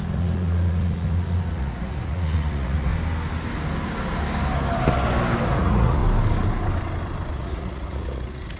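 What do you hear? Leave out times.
A tabby-and-white cat purring loudly while its head is stroked.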